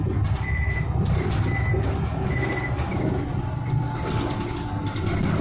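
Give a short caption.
Bus engine running low and steady as the bus drives along, heard from inside the cabin.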